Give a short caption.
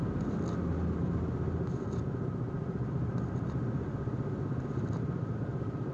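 Stick (arc) welding a stainless steel pipe joint with a stainless electrode: the arc crackles and sizzles steadily, with scattered sharp pops.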